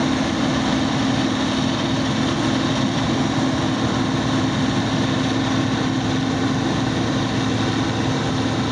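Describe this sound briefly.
8070 combine harvester running steadily under load while cutting rice, its engine and threshing machinery making an even hum.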